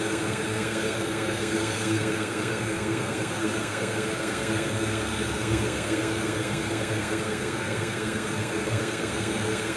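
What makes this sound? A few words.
hot air station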